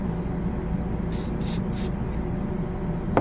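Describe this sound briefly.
Aerosol bore-cleaner can sprayed into a revolver barrel in short hissing bursts.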